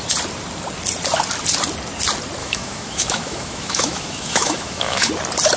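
Whopper Plopper topwater lure retrieved fast across the water surface, its spinning tail splashing and plopping in an uneven run of short, sharp splashes, about two a second.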